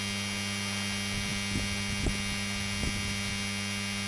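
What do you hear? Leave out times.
Danfoss Maneurop MTZ100 compressor motor humming loudly on direct mains power, apparently stalled and drawing heavy current (around 38 A) with its thermal cutout bypassed, so the windings are overheating.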